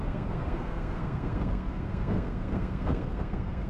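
Bajaj Dominar 400 single-cylinder engine running steadily while the motorcycle cruises on a highway, with wind rushing over the microphone.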